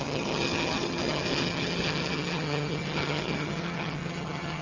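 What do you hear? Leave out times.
Twin-engine Airbus A320-family jet airliner climbing out and flying overhead.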